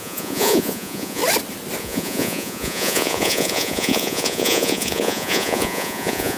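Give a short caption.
Zipper on a fabric bag pulled in several short rasping strokes.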